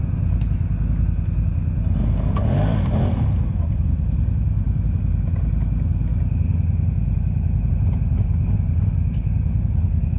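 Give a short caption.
ATV engine running steadily at low speed.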